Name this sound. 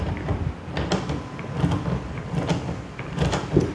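spring compressor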